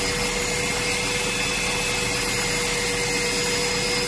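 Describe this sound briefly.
Steady engine drone of the aircraft carrying the camera, heard on board.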